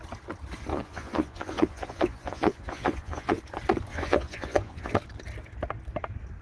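Liquid bee feed glugging out of an upturned plastic bottle into a hive's internal feeder, about three glugs a second as air bubbles back into the bottle, stopping about five and a half seconds in.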